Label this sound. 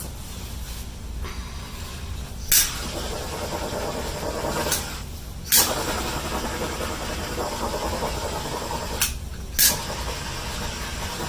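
click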